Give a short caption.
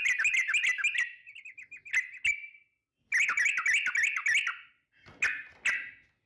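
Yellow-vented bulbul (trucukan) singing.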